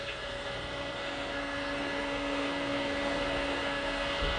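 Electric heat gun running steadily, its fan motor humming under the rush of blown air as it heats a plastic orthotic to soften it for remolding. A second, lower hum joins about a second in, and the sound grows slightly louder.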